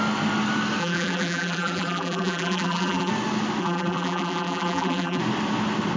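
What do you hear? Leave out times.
An emergency-vehicle siren wailing in one slow rise and fall in pitch, over a steady low hum.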